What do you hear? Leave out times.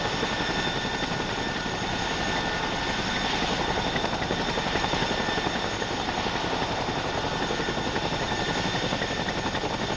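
Boeing CH-47F Chinook running on the ground with its tandem rotors turning: steady, loud rotor noise with a constant high whine from its twin T55 turboshaft engines.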